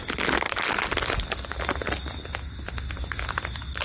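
Crinkling and rustling of plastic packaging or a plastic bag being handled, with scattered sharp clicks. It is densest and loudest in the first second.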